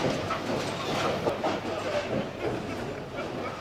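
Bowling alley din: a steady rolling rumble with irregular clatter from bowling balls on the lanes and the ball return.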